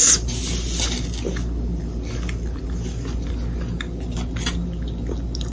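A person chewing a mouthful of bao bun with pork, with faint small mouth clicks and a short burst of noise just after the start.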